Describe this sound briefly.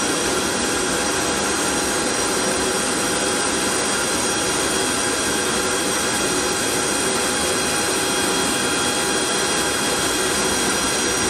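Steady whine and rush of a large military cargo aircraft's jet turbines running on the ramp, with several high steady tones over a constant roar.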